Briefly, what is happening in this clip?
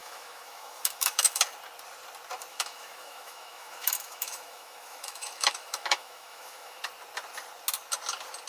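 A sand-filled 5 mm copper tube being wound by hand into a coil around a steel pipe, giving irregular light metallic clicks and scrapes as the copper rubs and taps against the pipe.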